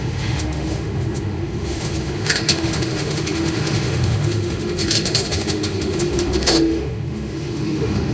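A steady low rumble, with a few light clicks and taps as hands handle the tyre and its repair patch.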